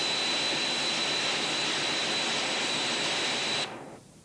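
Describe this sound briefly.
Hastings diesel-electric multiple unit running at speed, heard from on board.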